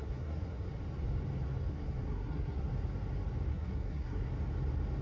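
Lorry engine and road noise heard inside the cab while driving at speed: a steady low rumble that rises a little about a second in.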